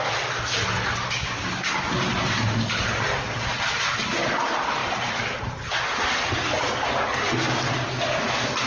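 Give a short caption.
Footsteps splashing through water on the floor of a wet rock mine tunnel, with repeated sloshing steps.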